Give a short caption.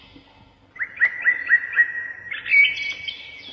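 Birds chirping and trilling in a recorded birdsong loop.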